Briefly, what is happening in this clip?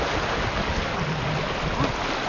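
Steady rush of fast-flowing shallow floodwater, splashing white around a wader's legs.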